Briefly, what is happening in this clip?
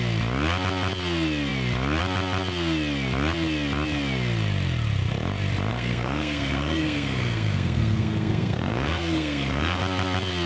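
2017 KTM RC 125's single-cylinder engine breathing through an Akrapovic carbon slip-on silencer.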